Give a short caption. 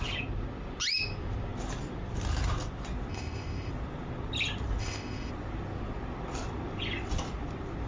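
Pet canaries in a wire cage giving scattered short chirps and calls, two of them louder calls that sweep upward in pitch, among light flutters and taps of the birds moving about the cage.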